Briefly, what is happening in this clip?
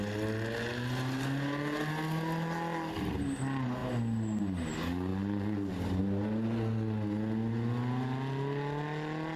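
Rally cars on a gravel stage, their engines revving hard and dropping back with each gear change and lift, in three separate passes joined by abrupt cuts. The first car is a Ford Fiesta, and the last is a Mitsubishi Lancer Evolution.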